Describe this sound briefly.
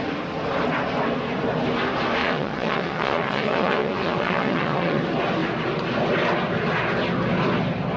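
The twin afterburning jet engines of a Sukhoi Su-27 fighter run loud and steady through a slow-speed, high-angle-of-attack pass.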